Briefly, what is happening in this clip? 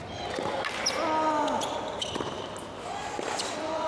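Tennis rally on a hard court.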